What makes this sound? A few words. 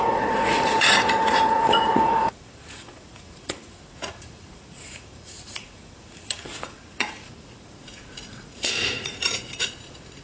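belt grinder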